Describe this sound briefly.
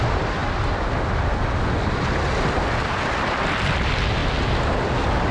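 Small waves washing up over a pebble beach close to the microphone.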